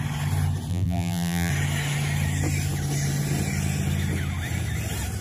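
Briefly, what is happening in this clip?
Axial Wraith Spawn RC rock crawler climbing dirt and rock: its electric motor and gears whine, rising and falling with the throttle, over the scrabble of tyres on dirt and stones. A steady low hum runs under the first part.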